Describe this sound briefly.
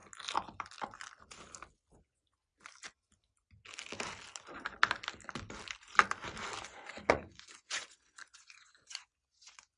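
Hands squeezing and kneading glossy slime mixed with modelling-clay hearts in a plastic tray: wet squelching with dense crackling and popping clicks.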